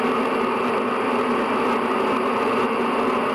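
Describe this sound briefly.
Bathroom exhaust fan running steadily: an even rush of air with a constant low hum, unchanging throughout.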